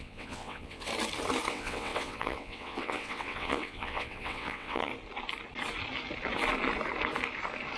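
Mountain bike tyres rolling over loose gravel, crunching, with a dense run of small clicks and clinks from the stones, busier from about half a second in.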